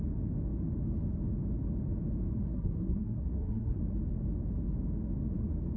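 Steady low rumble of a Boeing 737 MAX 8's CFM LEAP-1B engines and airflow, heard inside the passenger cabin.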